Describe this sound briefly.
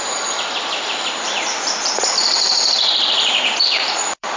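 A steady high-pitched insect chorus.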